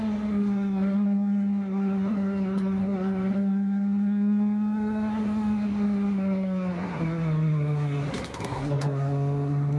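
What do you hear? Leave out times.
Peugeot 309 rally car's engine heard from inside the cabin at stage pace.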